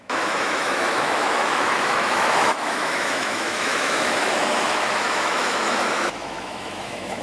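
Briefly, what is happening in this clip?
Street traffic noise: the hiss of car tyres on a wet, slushy road.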